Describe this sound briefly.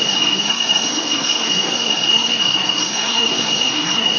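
Pressure washer running steadily: a high, unchanging motor-and-pump whine over the hiss of the water jet spraying onto car paintwork.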